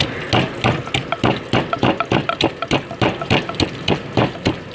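Pestle pounding onions in a mortar: a steady run of sharp knocks, about three a second.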